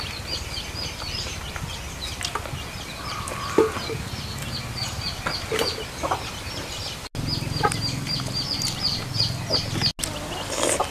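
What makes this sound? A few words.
chicken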